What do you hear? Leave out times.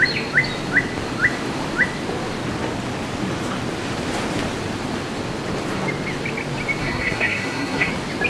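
Outdoor ambience with small birds chirping in several short runs of sharp calls over a steady hiss.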